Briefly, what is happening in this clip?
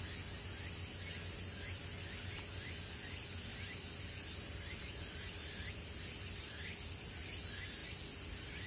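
Outdoor insect chorus: a steady high-pitched trilling that never lets up, with faint short chirps repeating underneath.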